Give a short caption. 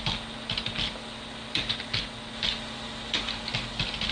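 Typing on a computer keyboard: irregular key clicks while an address is entered.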